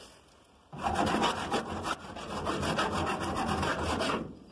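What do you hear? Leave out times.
A flat body file rasping across lead filler on a steel car body panel, shaving the lead level with the panel's curve.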